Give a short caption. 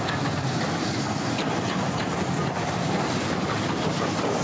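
Three-cylinder Schools class 4-4-0 steam locomotive No. 925 Cheltenham working past close by with its coaches. Steam hisses loudly from the open cylinder drain cocks over a steady rhythmic exhaust beat.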